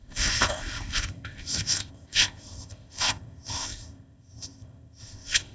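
Hand tools scraping and rubbing during bench work on a laptop logic board: about ten short, scratchy rasps at uneven intervals, the loudest near the end.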